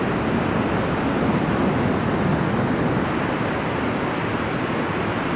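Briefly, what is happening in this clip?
Ocean surf breaking and washing in over the shallows, a steady rush of noise.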